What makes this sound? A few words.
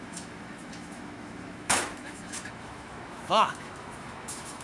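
knock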